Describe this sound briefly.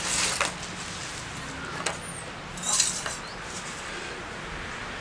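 Glass bangles clinking lightly and a hand brushing flour across a wooden rolling board.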